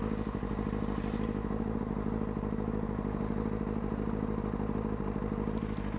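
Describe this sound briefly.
Motorcycle engine idling steadily at the roadside, its note holding at one even pitch without revving.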